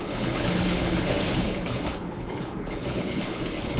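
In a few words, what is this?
sewing machine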